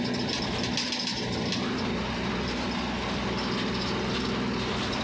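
Engine of the vehicle being ridden in, running steadily as it drives along the road, heard from inside with road and traffic noise.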